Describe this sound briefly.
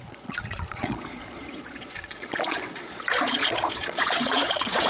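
A large hooked pike thrashing at the surface beside the boat, splashing the water in irregular bursts.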